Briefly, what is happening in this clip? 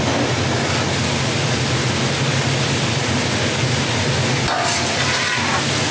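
Food being stir-fried in a large pan: sizzling, with the scrape and clink of metal utensils coming in irregular bursts over a steady low hum.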